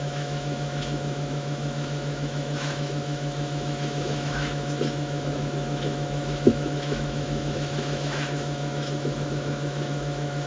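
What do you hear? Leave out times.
Steady low electrical hum from a powered-up Heathkit O-5 vacuum-tube oscilloscope, with a slight regular pulsing and a few fainter higher tones. Faint scattered clicks sound throughout.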